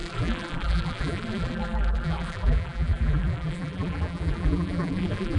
Environmental sounds, Traffic Sound, Birds, Voice chat between elderly